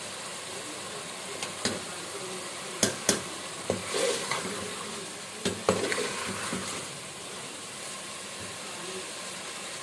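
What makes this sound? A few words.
frying curry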